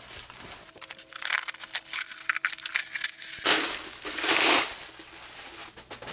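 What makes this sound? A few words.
packing paper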